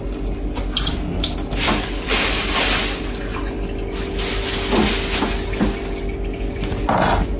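Kitchen work noises over a steady low hum: a short rush of running water about two seconds in, then two sharp knocks near the end as metal food cans are handled on the worktop.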